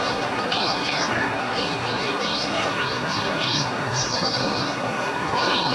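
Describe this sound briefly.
Birds chirping at sunrise: many short, high, falling chirps repeat throughout over steady background noise.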